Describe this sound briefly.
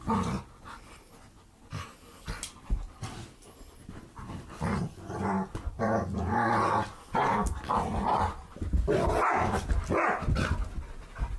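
Two dogs, a husky and a tan short-haired dog, play-fighting.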